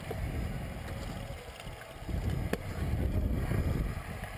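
Hard little wheels rolling over concrete, a continuous low rumble mixed with wind buffeting the microphone, broken by two sharp clacks, one just after the start and one nearly three seconds in.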